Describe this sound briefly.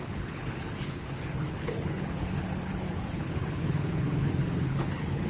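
Steady low engine rumble, like nearby motor traffic or an idling motor, with a few light taps and scrapes.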